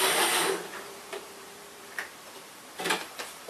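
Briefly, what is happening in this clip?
Small OO gauge model railway tank locomotive running along the track, its little electric motor and wheels buzzing and clattering on the rails.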